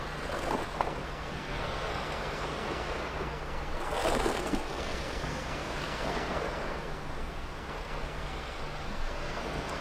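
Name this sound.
waves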